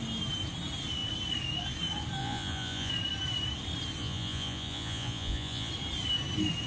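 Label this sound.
bird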